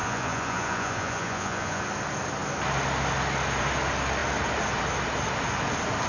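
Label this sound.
ambience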